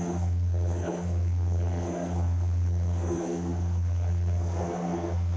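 Aircraft engines droning inside the cockpit: a loud, low, steady hum with overtones that dips briefly every second or so.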